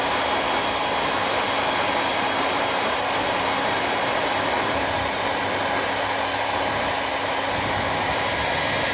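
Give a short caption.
Handheld hair dryer blowing steadily: a constant rush of air over a low motor hum, the rush shifting briefly now and then as the dryer is moved around the head.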